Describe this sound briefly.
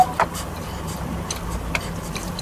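Light, scattered ticks and clicks of diced bell pepper pieces dropping by hand onto crisp taco shells in a metal baking dish.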